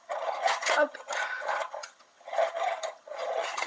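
Fingerboard moving on a toy mini ramp: a sharp clack about a second in as the board pops an ollie, with the small wheels rolling and scraping on the ramp around it.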